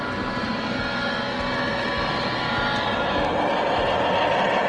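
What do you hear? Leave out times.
O gauge three-rail model freight trains running.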